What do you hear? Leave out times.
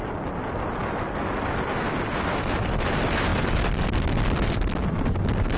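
Wind rushing over the microphone as the Steel Force hyper coaster train dives down its first drop, mixed with the rumble of the train on the steel track.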